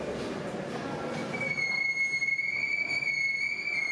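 Steam winch running with a dense mechanical noise. About one and a half seconds in, a steady high-pitched squeal starts and holds.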